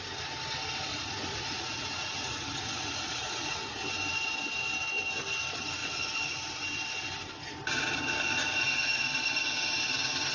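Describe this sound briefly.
A band saw runs steadily, cutting a thin Lexan polycarbonate sheet.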